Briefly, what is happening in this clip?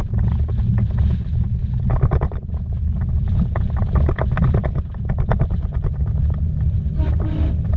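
Vehicle driving fast on a bumpy dirt road, heard from inside the cabin: a loud, steady low rumble from the tyres and running gear, with frequent knocks and rattles as it jolts over the ruts.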